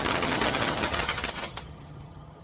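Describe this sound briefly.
Handheld sparkler firework spraying sparks with a dense, rapid crackle like a string of tiny pops.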